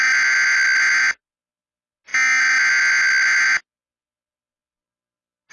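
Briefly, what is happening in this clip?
Emergency Alert System SAME data tones for a Required Weekly Test.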